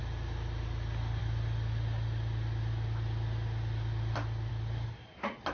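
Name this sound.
tracked vehicle engine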